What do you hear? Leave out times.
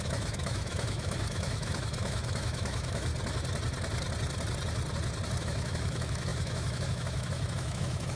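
Grumman F7F Tigercat's Pratt & Whitney R-2800 radial piston engine running steadily at idle on the ground, a deep, even engine sound.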